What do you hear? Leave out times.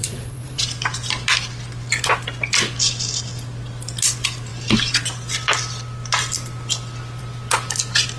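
Irregular crisp clicks and crinkles of small paper pieces being handled, peeled and pressed onto a card, as release paper comes off adhesive foam pieces to pop up die-cut trees.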